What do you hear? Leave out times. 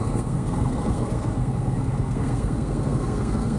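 Indian V-twin cruiser motorcycle engine running steadily while riding, heard from a camera mounted on the bike, with road and wind noise.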